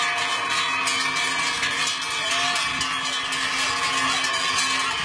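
Many large cowbells clanging and ringing together, worn by a herd of cows walking past; a dense, continuous clamour of bells at different pitches.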